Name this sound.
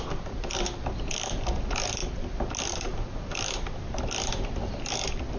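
ratchet wrench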